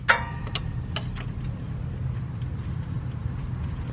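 Metal clicks as a claw-type oil filter wrench is fitted around a car's oil filter: two sharp clicks near the start, the second ringing briefly, then a few lighter ticks. A steady low rumble runs underneath.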